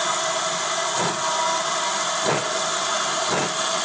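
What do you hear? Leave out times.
GWR 28xx-class 2-8-0 steam locomotive with a loud, steady hiss of escaping steam.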